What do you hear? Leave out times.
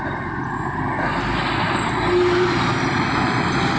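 Loaded Tata heavy truck's diesel engine running as the truck works round a bend, growing louder as it approaches.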